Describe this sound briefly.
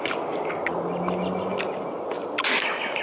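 Wood campfire crackling.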